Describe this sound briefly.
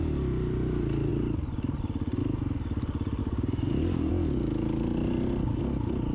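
Dirt bike engine running under the rider, revving up and down as it works along a rough dirt trail.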